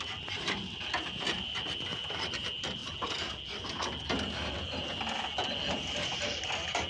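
Irregular metallic clicks and clanks of hand tools at work on a wheat thresher's wheel and frame, over a steady high-pitched drone.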